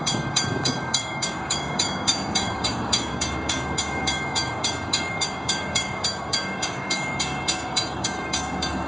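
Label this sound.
crossing bell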